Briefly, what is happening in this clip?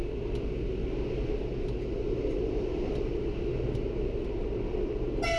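Lint 41 diesel railcar running at speed, heard from the cab: a steady rumble of engine and wheels on the rails.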